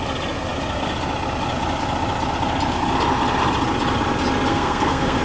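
Semi-truck's diesel engine running steadily, getting gradually louder, with a steady whine that comes up about halfway through.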